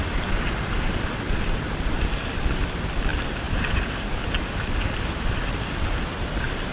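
Wind buffeting the camera's microphone, an uneven low rumble, with a few faint light ticks about halfway through.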